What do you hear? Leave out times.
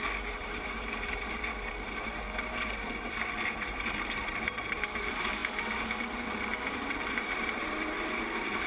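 Go-kart engine running as the kart is driven, heard from a camera mounted on the kart, with wind buffeting the microphone. The engine note rises and falls in the later part as the throttle changes.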